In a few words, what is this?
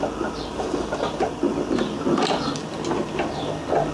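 test leads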